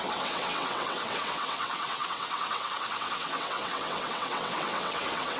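Graphite pencil shading on paper with rapid, even back-and-forth strokes, a steady soft scratching as another layer of tone is laid down in a value scale.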